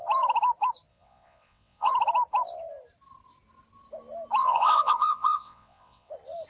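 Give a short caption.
Zebra dove (perkutut) cooing.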